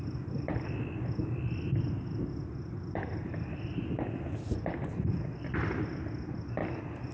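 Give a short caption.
Fireworks and firecrackers going off.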